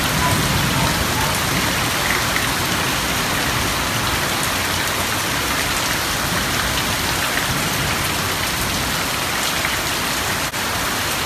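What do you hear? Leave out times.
Steady rain falling on garden foliage, lawn and potted plants: an even hiss with a few sharper drop taps.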